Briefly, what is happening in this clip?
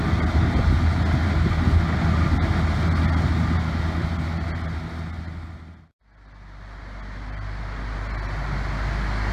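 Motor of a small boat running steadily under way, with wind on the microphone.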